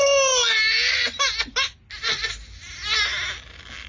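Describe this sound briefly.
Infant crying.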